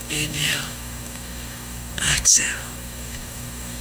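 A woman breathing audibly twice, paced to a yoga movement: a breath about half a second in, then a sharper, louder breath about two and a half seconds in.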